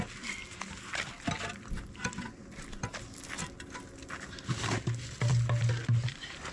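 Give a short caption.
Hollow concrete blocks knocking and scraping as they are set in place, with light scattered clicks and crunches on gravel.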